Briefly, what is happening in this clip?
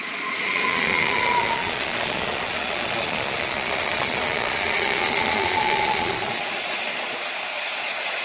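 A DB Regio BR 422 electric multiple unit passes close by on the rails.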